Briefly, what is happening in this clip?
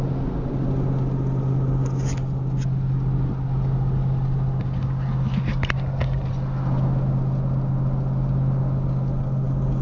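Steady drone of a vehicle cruising at highway speed, heard from inside the cabin: engine and road noise with a strong, constant low hum.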